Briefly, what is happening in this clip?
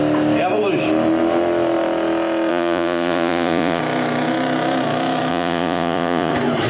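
Turbocharged diesel pickup truck engine running at full throttle while pulling a weighted sled, its steady pitched note carried under a turbo whistle.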